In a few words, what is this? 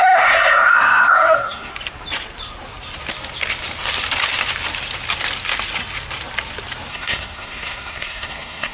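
rooster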